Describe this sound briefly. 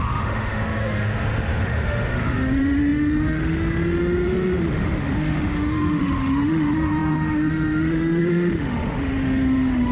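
Rotax Max 125cc two-stroke kart engine at full throttle on a flying lap, heard from on board. Its pitch climbs steadily down the straights and falls away sharply under braking for each corner, several times over.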